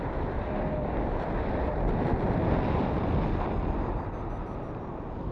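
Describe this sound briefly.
Wind rushing over an action camera's microphone in flight under a tandem paraglider, a steady rough rush with three brief louder gusts.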